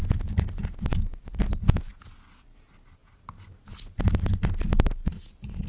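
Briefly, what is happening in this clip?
Computer keyboard typing and clicking in irregular bursts, with dull low thumps from the desk.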